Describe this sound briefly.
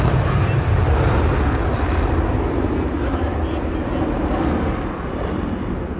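Jet aircraft engine noise.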